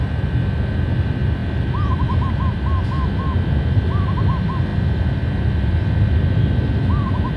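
Steady low rumble of a distant AirAsia X jet airliner flying high overhead. Over it, a bird calls in three quick runs of short repeated notes, about one and a half, four and seven seconds in.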